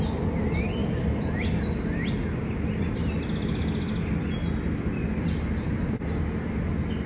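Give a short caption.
Outdoor ambience.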